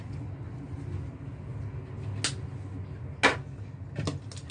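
Small tools and parts being handled and set down on a cloth work mat: a few scattered clicks and knocks, the loudest about three and a half seconds in, over a steady low hum.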